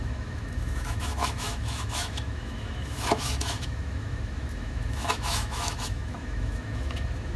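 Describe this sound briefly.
Kitchen knife slicing tomatoes into wedges on a plastic cutting board.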